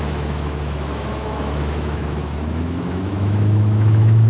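Motorboat engine running steadily under way, then speeding up with a rise in pitch and loudness a little past three seconds in. Wind noise on the microphone lies over it.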